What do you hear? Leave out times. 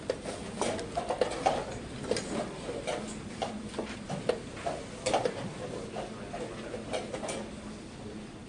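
Wooden chess pieces being set down on boards and chess clocks being pressed in a tournament hall: a steady scatter of irregular sharp clicks and knocks from many boards at once.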